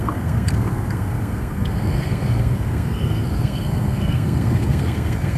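Wind buffeting the microphone as a steady, rough low rumble over open water. Faint bird chirps come in about two to four seconds in.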